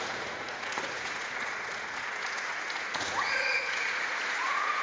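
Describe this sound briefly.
Kendo bouts in a large gymnasium hall: sharp clacks of bamboo shinai and stamping feet on the wooden floor over a steady hall din, with short shouted kiai from competitors.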